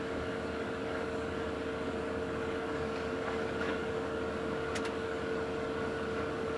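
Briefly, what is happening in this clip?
Excavator engine and hydraulics running steadily under load, heard from inside the cab as an even hum with a constant whine.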